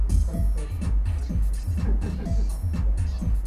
carl stone playing ielectribe
愛知 豊田 ielectribe
16 June 2010, ~23:00